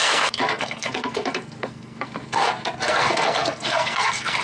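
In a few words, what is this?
pouring water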